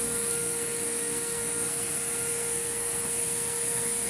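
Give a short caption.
Pneumatic coffee conveyor running: a 4,800 CFM centrifugal fan blowing coffee through 4-inch PVC pipe, heard as a steady rush of air with a strong high hiss and a steady hum.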